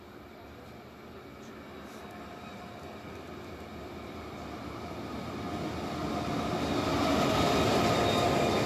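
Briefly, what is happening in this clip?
Diesel-electric locomotive (DEL 7368) hauling a Mugunghwa-ho passenger train into a station.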